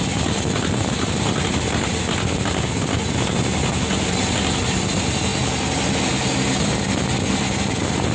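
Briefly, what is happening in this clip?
Band sawmill running and cutting through a large log: a steady, loud mechanical drone with a hiss from the blade in the wood.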